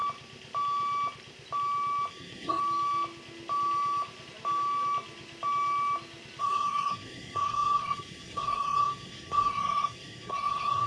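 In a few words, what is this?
train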